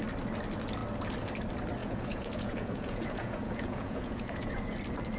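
Water lapping and trickling gently, with many small splashing ticks over a steady low wash.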